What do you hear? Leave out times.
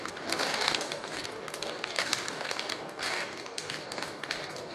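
Clear plastic bag around a squishy toy crinkling and crackling as it is handled and turned in the hands, in irregular rustles and crackles.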